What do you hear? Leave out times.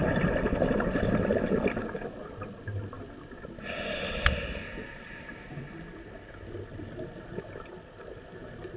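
A scuba diver breathing through a regulator underwater.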